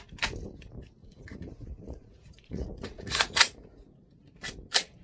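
Sharp metallic clicks and clacks of a PSA KS-47 rifle being handled as it is loaded, with a magazine being seated. They come in three pairs, the loudest pair about three and a half seconds in.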